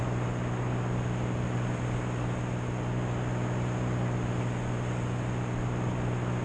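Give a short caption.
Light propeller aircraft's engine and propeller droning steadily in cruise flight, a constant low hum with rushing air and wind buffeting on a wing-mounted microphone.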